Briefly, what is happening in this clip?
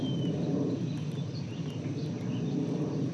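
A steady low rumble.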